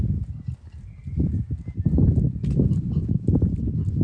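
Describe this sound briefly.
Low rumble and irregular thumps on a hand-held phone's microphone, typical of wind buffeting and handling noise.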